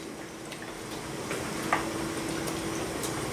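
Hot pot broth boiling steadily in the pot, with a few faint clinks of utensils.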